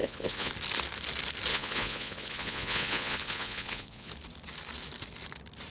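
Crinkly gift wrapping being handled and unwrapped by hand: a busy crinkling rustle that dies down to faint, scattered rustles about four seconds in.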